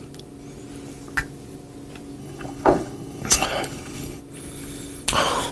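Eating-and-drinking sounds at a table after a shot of soju: a sharp knock about two and a half seconds in as a shot glass is set down, then short breathy exhales.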